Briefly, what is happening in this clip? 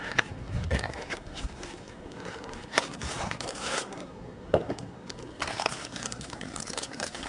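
Clear plastic packaging of a paint-by-numbers kit crinkling and crackling irregularly as it is handled and unwrapped by hand.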